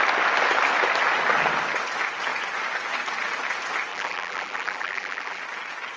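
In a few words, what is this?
applause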